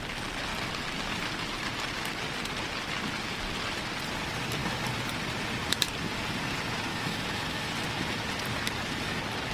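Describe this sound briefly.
Steady, heavy rain falling on a tent, with a few sharp ticks scattered through it.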